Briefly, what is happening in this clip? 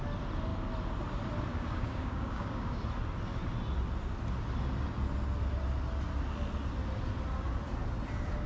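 City street traffic.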